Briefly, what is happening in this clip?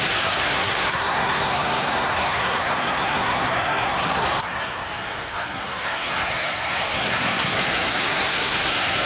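Heavy ocean surf: large waves breaking and whitewater rushing as a steady, loud rush of noise.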